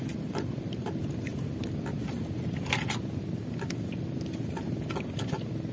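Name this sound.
fishing gear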